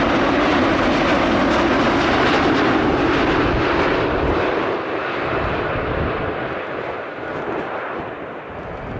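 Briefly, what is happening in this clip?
Airbus A380 on landing approach passing low overhead, its four Rolls-Royce Trent 900 turbofans making a broad rushing roar.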